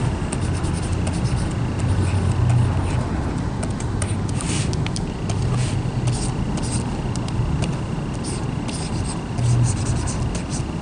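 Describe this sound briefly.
Plastic stylus tip scratching and tapping on the screen of a pen display as brush strokes are painted, a scatter of short light strokes and clicks over a faint steady hum.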